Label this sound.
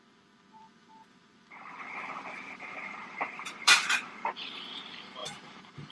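voices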